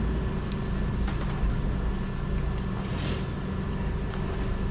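Steady low rumble of a motor vehicle, with a few faint clicks and a brief hiss about three seconds in.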